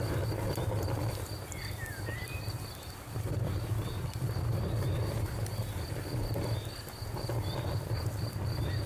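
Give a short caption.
Wood fire crackling in a fireplace: a steady low rumble of burning logs with scattered sharp crackles and occasional louder pops.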